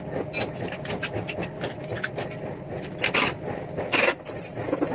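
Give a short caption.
Light metal clicking and clinking of tools and loose parts as the CVT cover of a carburettor Honda Beat scooter is taken off.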